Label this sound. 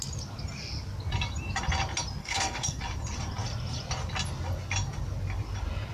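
bolt and washer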